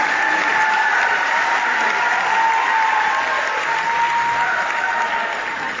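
Large audience applauding, the clapping fading away near the end.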